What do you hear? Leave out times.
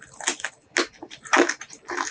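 Close-miked eating of crisp food.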